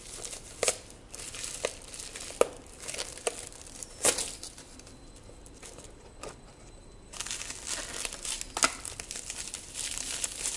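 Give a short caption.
Plastic courier mailer bag crinkling in the hands and being torn open, with scattered sharp rips and crackles.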